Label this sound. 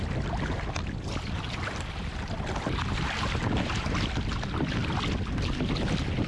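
wind noise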